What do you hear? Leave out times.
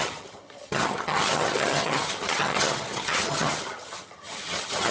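A bull terrier tearing wrapping paper off a gift box with its teeth and paws.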